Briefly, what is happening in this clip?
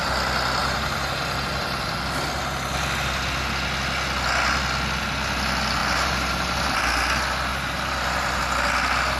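John Deere 4640 tractor's turbocharged six-cylinder diesel engine running.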